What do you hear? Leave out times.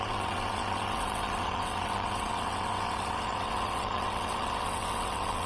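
UIBI X5 portable air compressor running steadily with an even, unchanging motor hum as it pumps a car tire up toward its 35 psi setting.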